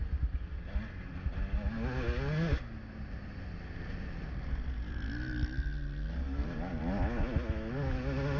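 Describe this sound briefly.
Motocross bike engine heard from on the bike, revving up hard and backing off again and again as the rider accelerates along the dirt track and shifts gear.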